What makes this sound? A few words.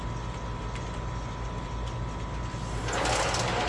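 machine hum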